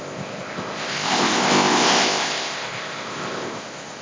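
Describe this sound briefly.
Ocean surf: small waves breaking and washing up the beach.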